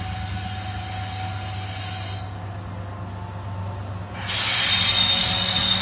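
Colas Rail Class 70 diesel locomotive approaching slowly with its engine running low, and its wheels squealing in high, thin tones on the curve. The squeal gets louder about four and a half seconds in.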